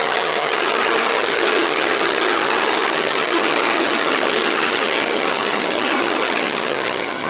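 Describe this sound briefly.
A pack of NASCAR Cup race cars' V8 engines running at speed past the grandstand, a loud dense engine roar whose pitch falls slowly as the cars pass and pull away.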